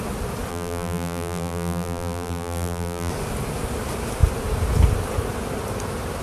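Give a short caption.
Honeybee colony humming steadily, heard close up through a microphone lying on the top bars of the open hive among the bees.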